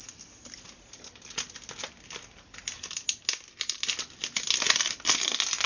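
Plastic shrink-wrap being peeled and torn off a CD jewel case: scattered crackles at first, growing into denser, louder crinkling in the second half.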